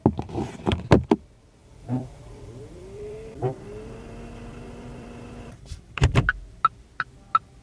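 A few sharp clicks, then a small electric motor in a Geely Galaxy E8 whining steadily for about three seconds, followed by the car's turn signal ticking at about three ticks a second.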